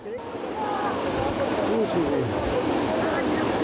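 Steady rushing noise of a fast flood torrent, setting in about half a second in, with faint distant voices shouting over it.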